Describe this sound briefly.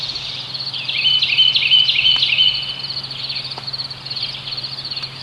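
Birdsong in the open.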